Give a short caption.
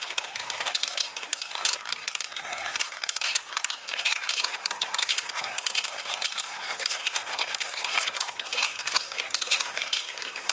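Plastic balls rolling and rattling down a plastic Duplo-style block marble run through chutes, funnels and spiral bowls: a continuous clatter of many small knocks.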